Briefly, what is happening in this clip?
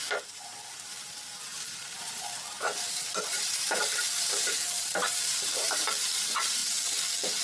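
Sliced okra sizzling in oil in a frying pan as it is stir-fried, with a metal spatula scraping and clicking against the pan over a steady sizzle.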